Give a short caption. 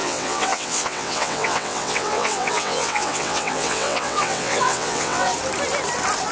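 Footsteps of a column of soldiers marching on stone paving: a dense run of many boot strikes, with crowd voices and chatter around them.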